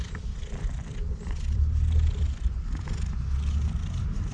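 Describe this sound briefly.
Domestic cat purring steadily, a close low rumble, while having its chin scratched.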